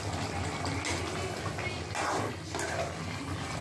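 Chicken pieces sizzling in a metal kadai while a steel spatula stirs them, scraping and knocking against the pan a few times: about a second in, around two seconds in and near the end.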